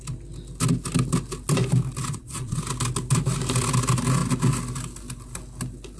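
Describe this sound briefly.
Crunching of powdery freezer frost.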